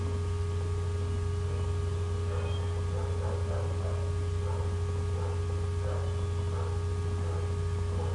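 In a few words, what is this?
mouse click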